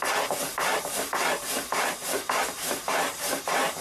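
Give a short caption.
Long, thin wooden rolling pin rolling gözleme dough out thin on a floured wooden board.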